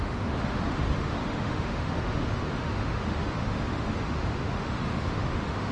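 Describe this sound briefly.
Mountain river rushing: a steady, unbroken noise of fast-flowing water.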